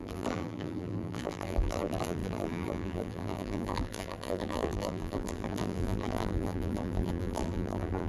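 Screwdriver backing out the small screws that hold a Roborock robot vacuum's laser distance sensor unit, with faint, irregular clicks and ticks of the bit and screws against the plastic chassis.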